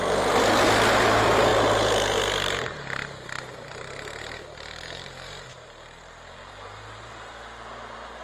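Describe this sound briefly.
Suzuki Eiger 400 ATV's single-cylinder four-stroke engine revving up and down as the quad is ridden through snow.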